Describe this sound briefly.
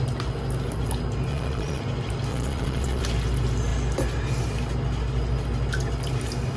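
Thick curry broth poured and dripping from a metal ladle into a bowl of rice noodles, with a few light clicks of the ladle, over a steady low hum.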